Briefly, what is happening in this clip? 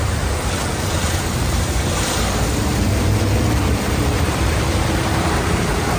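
Steady hiss of rain and wet pavement.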